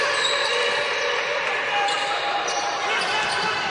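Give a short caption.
Live basketball game sound in a large hall.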